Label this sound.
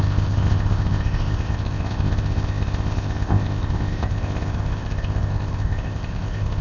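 lawn mower engine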